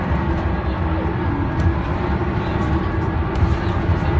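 Cabin noise of a Volvo B12M-65 city bus, its Volvo DH12D 12-litre six-cylinder turbodiesel running with a steady low drone and a few steady whining tones.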